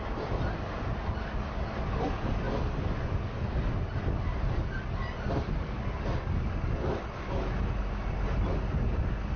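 Tata Prima 5530 tractor-trailer truck driving along a rough dirt road: a steady low engine and road rumble with faint irregular rattles and clunks over it.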